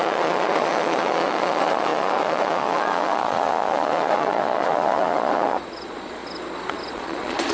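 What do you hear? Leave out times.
Ride-on miniature train running on its track.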